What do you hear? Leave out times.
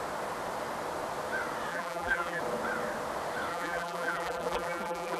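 A small bird calling: a string of short chirps.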